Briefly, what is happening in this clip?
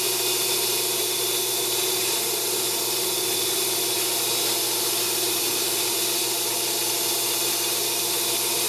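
Grizzly G0602 bench lathe under CNC control, its spindle running at a steady speed while the tool cuts the spinning part.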